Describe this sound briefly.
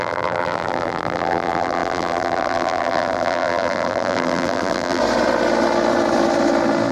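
Mil Mi-8 twin-turboshaft helicopter flying past low.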